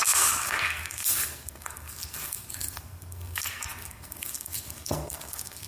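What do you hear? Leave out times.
Sticky slime being stretched, pressed and kneaded by hand, crackling and popping as it pulls apart and folds.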